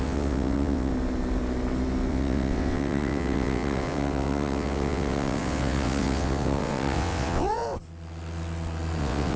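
Paramotor's two-stroke engine and propeller running at steady power. About eight seconds in, the sound dips briefly and the pitch falls and rises again.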